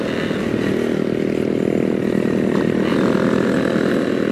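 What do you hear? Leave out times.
Small-displacement motorcycle with a loud aftermarket exhaust running under way, the engine note steady.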